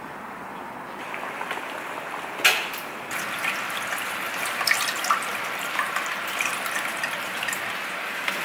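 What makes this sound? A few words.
pouring water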